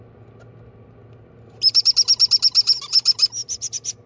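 Baby parrot chick chirping: a fast, even run of short, high chirps, about eight a second, starting a little under two seconds in and lasting about two seconds.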